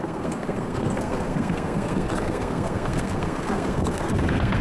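Hooves of several horses walking on a stony mountain track: an irregular, overlapping clip-clop of knocks.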